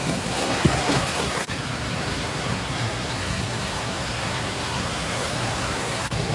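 Heavy rain pouring onto a flooded street, a steady hiss of rain and running water. About a second in it abruptly turns duller, a steady wash of rain with car tyres swishing through standing water.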